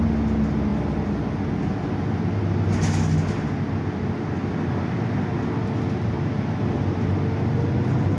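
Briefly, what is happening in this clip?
Cabin noise inside a moving 2015 Gillig 29-foot hybrid bus. Its Cummins ISB6.7 diesel and Allison hybrid drive hold a steady drone whose pitch shifts slowly, over road noise.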